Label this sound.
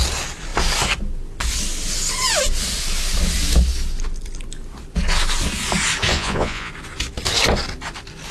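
magazine page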